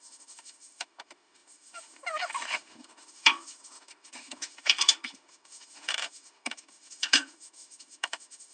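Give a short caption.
Old wallpaper being wetted by hand with warm water to soak it before stripping: irregular wet rubbing and patter.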